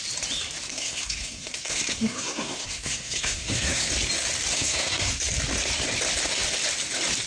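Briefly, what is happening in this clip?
Herd of goats on the move, with occasional goat bleats over many small clicks and rustles.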